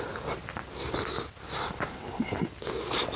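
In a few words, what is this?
handling noise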